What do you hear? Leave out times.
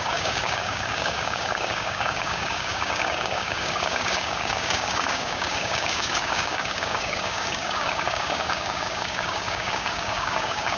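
Water rushing and swirling steadily down a whirlpool vortex.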